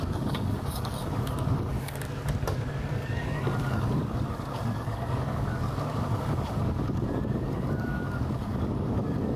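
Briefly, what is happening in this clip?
Boat engine running steadily at low speed, a constant low hum.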